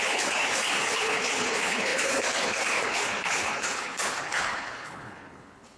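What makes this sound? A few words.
crowd applause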